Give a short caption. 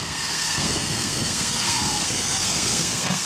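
Steam locomotives venting steam: a loud steady hiss.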